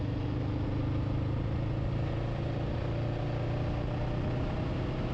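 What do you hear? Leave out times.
Honda Rebel 500's parallel-twin engine running under way, its pitch rising several times as it accelerates, with wind rushing over the microphone.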